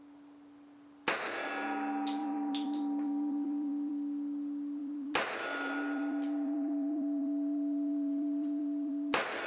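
Three shots from a Mauser C96 Broomhandle pistol in 7.63×25mm Mauser, about four seconds apart. Each is followed by a long metallic ringing that fades slowly. The third shot is the last round, and the bolt stays open after it.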